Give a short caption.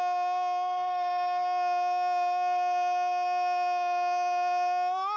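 Football commentator's goal cry.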